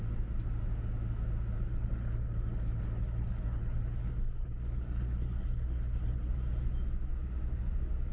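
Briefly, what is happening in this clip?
Steady road and engine rumble inside a car cabin moving at speed on a highway.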